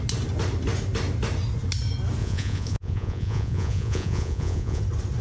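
Steady drone of workshop machinery, with sharp metallic clicks from a hand-lever shear cutting sheet steel in the first half. The sound breaks off abruptly about two and a half seconds in, then the drone carries on.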